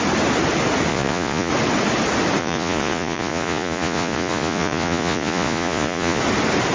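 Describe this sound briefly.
Waterfall: a steady, unbroken rush of falling water that holds at an even level.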